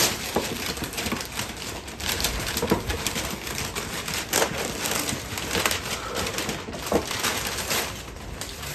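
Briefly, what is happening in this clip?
Gift wrapping paper being torn and crumpled as a present is unwrapped: irregular rustling and crinkling with sharper crackles here and there.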